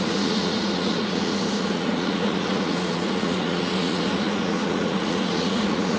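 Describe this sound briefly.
Steady engine drone with a constant hum, mixed with a broad hiss from the burning truck and the hose stream spraying onto it.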